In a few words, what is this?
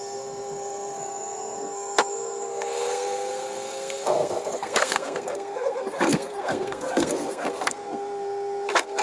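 dump bed hoist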